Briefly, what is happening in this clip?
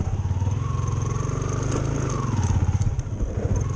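Motorcycle engine labouring in low gear up a steep, rocky dirt climb, its note rising and falling again and again as the throttle is worked. Stones crunch and rattle under the tyres.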